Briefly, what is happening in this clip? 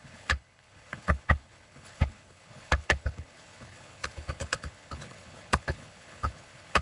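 A hand chisel chopping and paring a wooden knife handle against a wooden block, giving irregular sharp knocks and clicks.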